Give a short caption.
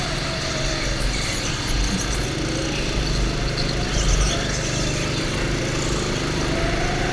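Go-kart motor heard from the driver's seat, its pitch repeatedly dropping as the kart slows into corners and rising again as it accelerates out.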